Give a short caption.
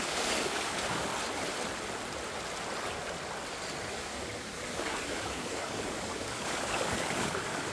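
Rushing river water: a steady wash that swells louder a few times.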